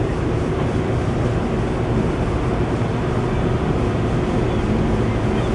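Fishing boat's inboard engine running steadily at low speed, a continuous low rumble as the boat comes into the harbour.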